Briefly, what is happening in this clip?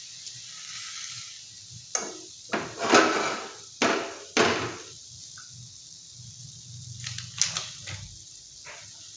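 A steel spoon stirring and scraping a thick mixture of grated coconut and sugar around a kadai, in irregular strokes with short pauses between them. The mixture is being fried down on low heat and has turned sticky, ready for rolling into laddus.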